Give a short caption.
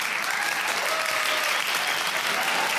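Many people clapping steadily in sustained applause.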